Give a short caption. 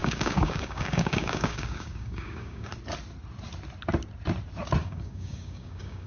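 Plastic shrink wrap being torn and crumpled off a sealed box.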